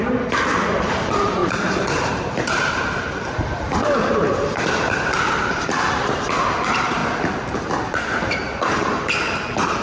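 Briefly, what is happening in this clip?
Pickleball paddles striking a hard plastic ball in a rally: sharp pocks at irregular intervals, with more hits from neighbouring courts, over the chatter of players.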